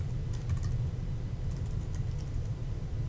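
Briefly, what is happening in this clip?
Computer keyboard typing in scattered runs of keystrokes, faint over a steady low rumble.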